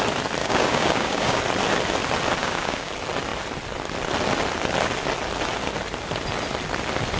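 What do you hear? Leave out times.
Heavy rain falling on an umbrella held close by, a dense steady crackle of drops.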